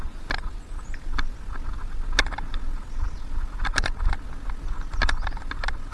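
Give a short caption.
A mountain bike rattling and clattering over a bumpy dirt trail, heard through a handlebar-mounted camera: dense irregular clicks and knocks over a steady low rumble.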